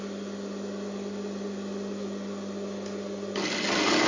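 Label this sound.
sewing machine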